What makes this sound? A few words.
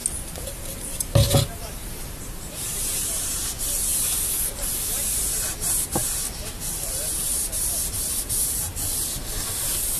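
rubbing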